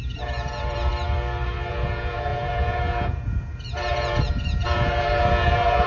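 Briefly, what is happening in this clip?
A Coaster commuter train rolls along the platform and away, its wheels clattering on the rails.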